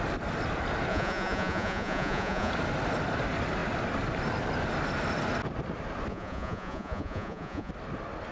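Steady rolling rumble and rush of vehicle motion, a car driven alongside a moving freight train of tank cars. The higher hiss drops away sharply about five and a half seconds in, leaving a rougher, fluttering rumble.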